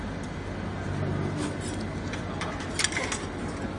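Metal spatulas scraping and clacking on the stainless steel freezing pan of a fried ice cream machine as ice cream rolls are scraped up, with a few sharp clacks in the second half, the loudest cluster about three seconds in. Underneath runs a steady low hum with crowd murmur.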